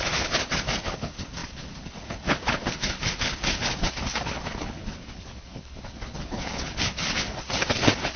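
Water from a garden hose sprayed onto a smouldering pile of wood biochar, hissing and crackling where it hits the hot char, in uneven bursts. This is quenching the char to stop it burning down to ash.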